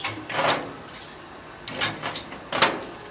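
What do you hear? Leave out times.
Short wooden sticks being stacked into a gas-stove oven, clattering against each other and the oven's metal rack in a series of irregular knocks.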